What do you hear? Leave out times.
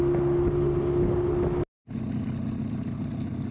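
A 25 HP Yamaha two-stroke outboard motor running at speed, its note steady.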